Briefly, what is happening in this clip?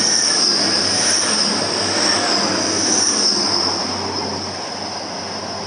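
Class 180 'Adelante' diesel multiple unit running through a station under power, its underfloor diesel engines and wheels on the rails.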